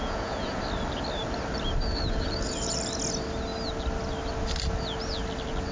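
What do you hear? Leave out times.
Songbirds chirping and singing over gusts of wind buffeting the microphone, with a faint steady hum underneath.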